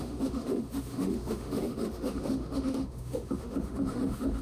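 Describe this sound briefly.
Hand pumpkin-carving tools sawing back and forth through pumpkin rind.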